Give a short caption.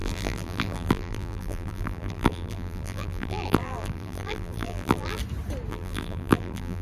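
Tennis balls being struck with rackets and bouncing on a hard court during a ball-feeding drill.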